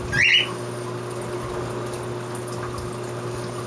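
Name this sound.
cockatiel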